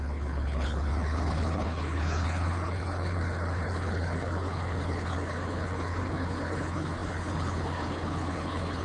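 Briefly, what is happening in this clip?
Heavy diesel earthmoving machinery running steadily, a bulldozer or dump truck.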